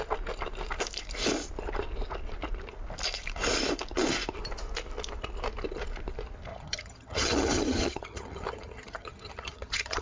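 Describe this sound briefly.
Close-miked slurping and chewing of thin sauced noodles.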